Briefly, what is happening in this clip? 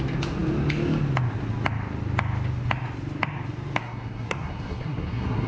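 Street traffic and a low engine hum.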